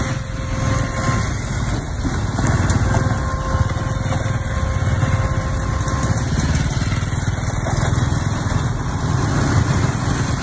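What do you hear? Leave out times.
An engine running steadily with a low, even rumble, and a faint pitched hum that comes and goes.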